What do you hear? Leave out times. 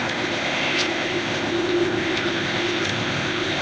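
Boeing 787's General Electric GEnx turbofan engines idling at a distance, a steady whine and rush of air.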